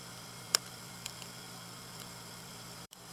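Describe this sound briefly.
Microwave oven running with a steady hum.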